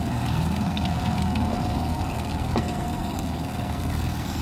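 9.9 hp kicker outboard running steadily at trolling speed, with one short sharp click about two seconds in.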